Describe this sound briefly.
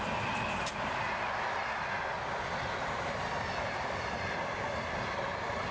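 The Ghan passenger train passing close by. Steady tones build as the locomotives approach.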